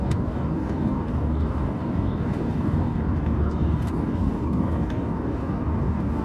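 Steady in-flight cabin noise of an Airbus A320-214 with CFM56 engines: an even low roar of engines and airflow, with a few faint clicks from handling in the seat.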